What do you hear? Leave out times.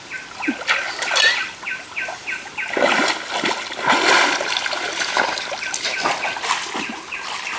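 Water splashing and trickling in a shallow stream as hands scoop water and legs wade through it, over the steady run of the stream.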